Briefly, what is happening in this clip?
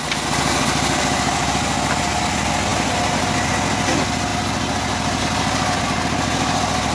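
Engine of a homemade bandsaw mill running steadily with the band blade spinning.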